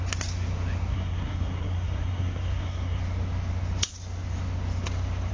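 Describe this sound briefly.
A golf driver striking a teed ball.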